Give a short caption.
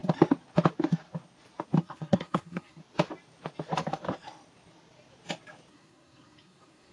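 Quick irregular clicks and knocks of plastic containers against a plastic basin as dishwashing liquid is scooped by hand.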